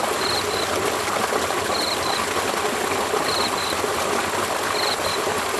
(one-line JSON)
{"title": "桃米巷桃米里, Puli Township - insects and Flow sound", "date": "2016-07-14 01:58:00", "description": "Aqueduct, Sound of insects, Flow sound\nZoom H2n Saprial audio", "latitude": "23.94", "longitude": "120.93", "altitude": "475", "timezone": "Asia/Taipei"}